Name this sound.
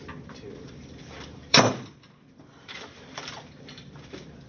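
bang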